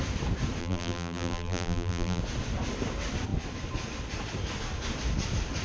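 Steam train hauled by 2-8-2 locomotive 192, climbing a mountain grade and heard from an open-sided passenger coach: a steady, fast rhythmic clatter of several beats a second over a deep rumble.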